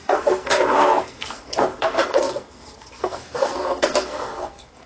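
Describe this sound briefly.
Shallow water splashing and sloshing in a plastic drum as a hand gropes around to catch fish, in irregular bursts.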